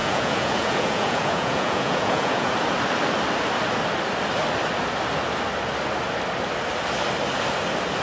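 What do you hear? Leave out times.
Recorded ocean surf: a steady rush of waves breaking on a shore.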